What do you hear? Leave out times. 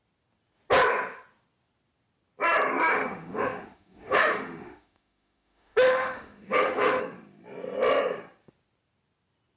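A dog barking and growl-yowling in its 'talking' way, in clusters of two to four calls with short silent gaps between them, directed at its own reflection in a glass closet door, which it takes for another dog.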